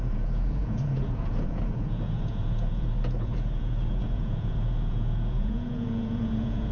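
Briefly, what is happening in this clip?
Tractor engine running steadily, driving the augers of a feed mixer wagon.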